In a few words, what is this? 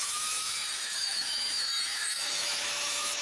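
angle grinder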